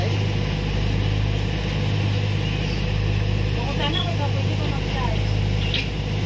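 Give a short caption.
Ferry's engines running steadily, a continuous low drone with a slight slow throb, heard on board the moving vessel, with faint voices behind it.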